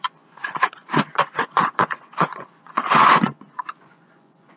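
Cardboard box crunching and scraping as a stainless-steel wire grill basket is taken out of it: a run of short crunches, then one longer scrape about three seconds in.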